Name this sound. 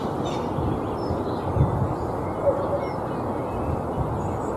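birds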